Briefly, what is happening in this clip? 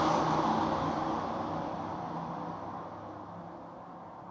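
A motor vehicle passing close by on the bridge's road deck.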